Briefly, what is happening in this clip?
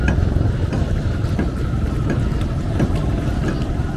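Harbour ambience at a wharf of moored outrigger boats: a steady low rumble with scattered light clicks and knocks.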